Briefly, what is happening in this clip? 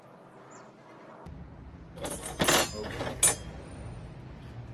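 Metal barbecue skewers clinking against each other as they are handled on a table: a rattling cluster of clinks.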